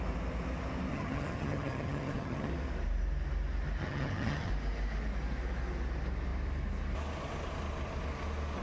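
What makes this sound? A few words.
excavator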